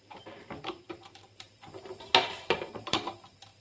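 Hand-held metal petit-four cookie press clicking as its lever is squeezed, ratcheting the plunger down to push dough onto an aluminium baking tray. The clicks come in an uneven scatter, with the two sharpest a little past halfway.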